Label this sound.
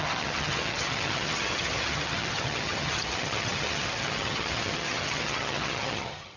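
rain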